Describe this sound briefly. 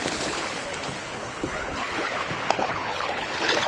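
Shallow seawater lapping and washing at the shoreline: a steady wash dotted with many small, sharp splashes and crackles.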